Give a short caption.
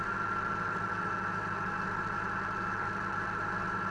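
Motorcycle engine running under way, heard from a camera on the moving bike, with steady wind and road rush.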